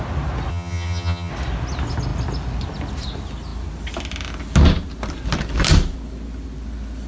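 A door with a metal lever handle being shut: two sharp knocks about a second apart, the second one the louder.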